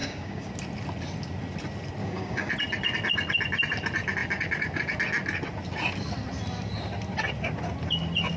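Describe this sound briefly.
Domestic ducks quacking.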